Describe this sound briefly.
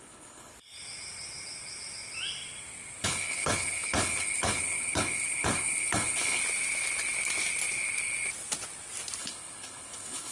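Forest insects calling steadily in high, unbroken buzzes. Sharp knocks cut across them.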